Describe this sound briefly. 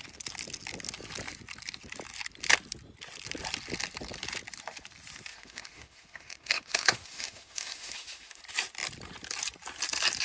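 Plastic bags and paper packing rustling and crinkling in a cardboard shipping box as bare-root chestnut seedlings are unpacked, with several sharp clicks and snaps.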